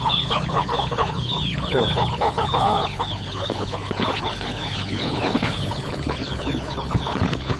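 A mixed yard flock of Bangkok, Pelung and kampung chickens clucking, with many short calls overlapping throughout. A few knocks near the end.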